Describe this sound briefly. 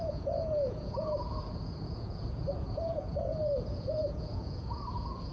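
Caged turtledove cooing.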